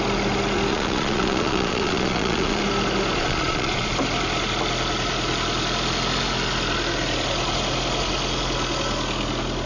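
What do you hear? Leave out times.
Lancia Delta's four-cylinder engine idling steadily, heard from over the open engine bay.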